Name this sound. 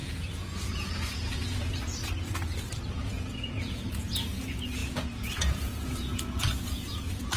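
pickaxe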